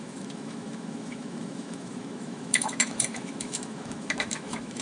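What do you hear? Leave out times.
Scattered metallic clicks and clinks of a timing chain and cam gear being handled and fitted on a GM 5.3 V8 block, in bunches with pauses between, over a steady low hum.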